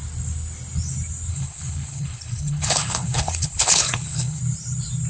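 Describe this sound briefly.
Steady high-pitched insect drone over a low outdoor rumble.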